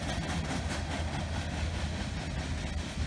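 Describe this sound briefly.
Freight train cars (covered hoppers, tank cars and boxcars) rolling past, a steady rumble with the steel wheels clacking over the rail joints.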